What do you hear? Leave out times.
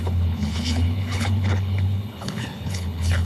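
Pages of a spiral-bound paper wall calendar being turned by hand: soft paper rustling and light ticks.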